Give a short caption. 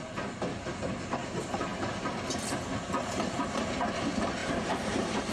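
Steam locomotive moving slowly past close by, steam hissing from around its cylinders, with short clanks and knocks from its running gear and wheels on the rails.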